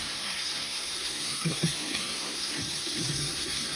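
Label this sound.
water tap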